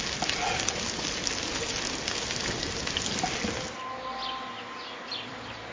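Buckwheat cutlets frying in hot oil in a pan, a steady sizzle with crackles. It cuts off abruptly about three and a half seconds in, leaving quieter outdoor air with birds chirping.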